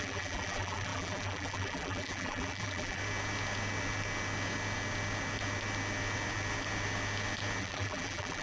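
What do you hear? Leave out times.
The exposed stator of a cut-open Danfoss Maneurop MTZ100 compressor motor humming loudly on mains power while drawing very heavy current, its windings smoking as they overheat and burn out.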